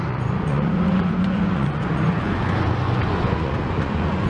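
Steady street traffic noise, with a nearby motor vehicle engine running at a low, slightly wavering pitch.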